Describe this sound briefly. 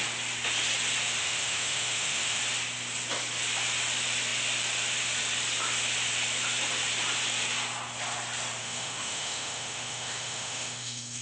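Shower water running: a steady hiss of spray falling on a person and the tiled floor.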